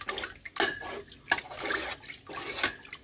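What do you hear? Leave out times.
Metal spoon clinking and scraping against a stainless steel pot while stirring a thick white mixture.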